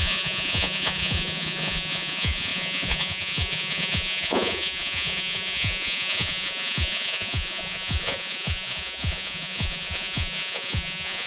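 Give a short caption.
Marinated beef cubes sizzling in hot oil with minced garlic in a nonstick frying pan, stirred with a spatula, with a few light clicks of the spatula on the pan.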